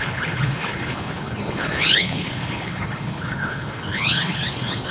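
Birds chirping over quiet open-air background: a couple of rising calls about two seconds in, then a run of short chirps repeated about four times a second near the end.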